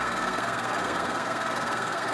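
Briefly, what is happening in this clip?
Kearney & Trecker milling machine running on its horizontal spindle, a 3.5 inch high-speed-steel shell mill face-milling cast iron.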